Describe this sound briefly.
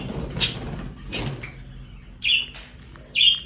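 Indian ringneck parrots giving a string of short, high chirps at irregular intervals.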